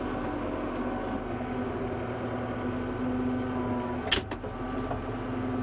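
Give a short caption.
Kubota M5-091 tractor's diesel engine running steadily, heard from inside the closed cab, with a held tone over the drone.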